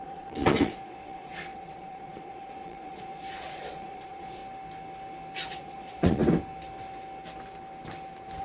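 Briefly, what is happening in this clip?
Hands fitting a thin aluminum dog tag into a jig on the CNC bed and pressing blue tape down over it: scattered rubs, taps and knocks.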